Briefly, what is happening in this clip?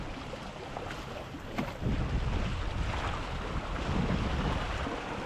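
Wind buffeting the head-mounted camera's microphone in irregular gusts, over the steady rush and splash of water along the hull of a small wooden proa under sail.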